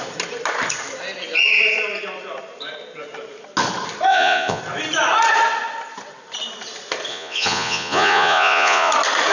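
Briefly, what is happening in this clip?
Volleyball rally in a sports hall: sharp smacks of the ball being hit, short squeaks of shoes on the court floor, and players shouting.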